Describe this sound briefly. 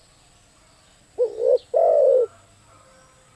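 Spotted dove cooing.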